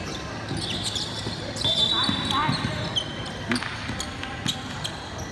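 A basketball bouncing on a hardwood court as sharp, scattered knocks, with short high sneaker squeaks about halfway through and spectators talking.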